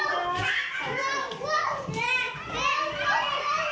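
Several young children shouting and squealing in play, with high-pitched voices throughout.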